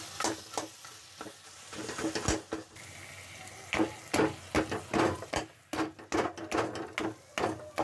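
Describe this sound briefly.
Metal spatula scraping and knocking against a kadai while stirring and breaking up fried fish head in masala.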